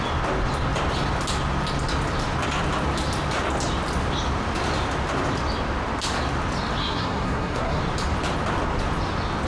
Auckland, New Zealand - Rail bridge, tin roof in rain
Under an open rail bridge there are tin roofs that protect cars from the trains above.
Sony PCM-D50, on board mics.